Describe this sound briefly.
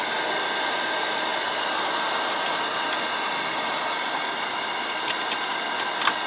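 Handheld electric air blower running steadily, a constant rush of air with a faint steady whine, blowing dust out of a sewing machine's open housing during cleaning.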